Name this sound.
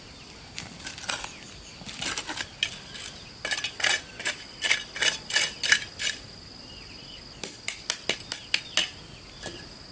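hoe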